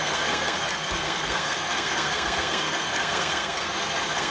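Fanghua FHSM-318 mini electric sewing machine running steadily, winding thread onto its bobbin.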